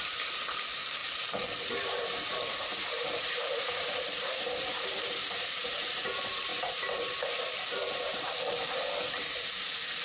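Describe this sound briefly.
Cumin seeds and whole spices sizzling steadily in hot oil and butter as they are stirred with a wooden spatula, with a few light knocks.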